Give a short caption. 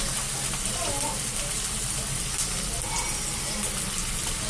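Chopped onions and cumin seeds sizzling in hot oil in a steel kadhai: a steady frying hiss with scattered small crackles.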